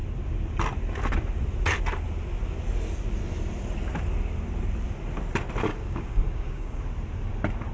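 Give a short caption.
Hard plastic air filter housing cover being handled, giving irregular sharp clicks and knocks, over a low steady background hum.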